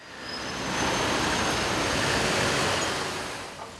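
Steady rushing street-traffic noise that fades in over the first second and fades out toward the end.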